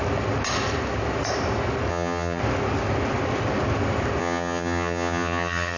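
Date and fig compote simmering steadily in a stainless steel sauté pan over a gas flame. A metal spoon clinks against the pan twice in the first two seconds, then scrapes and clinks as the compote is stirred near the end.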